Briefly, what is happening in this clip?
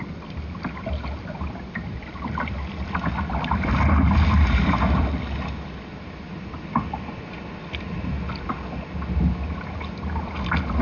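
Sea water sloshing and splashing against an ocean kayak's hull as it rides the swells.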